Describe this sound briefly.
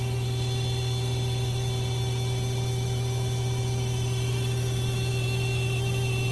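A Beechcraft Baron 55's remaining Continental IO-520 engine and propeller run steadily at one unchanging pitch, heard inside the cabin. This is single-engine flight: the left engine has failed and its propeller is feathered.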